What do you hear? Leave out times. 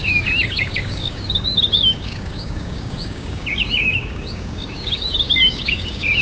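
Songbirds chirping and trilling in a continuous chorus of short, high calls over a faint steady outdoor background. There is a brief break in the sound late on.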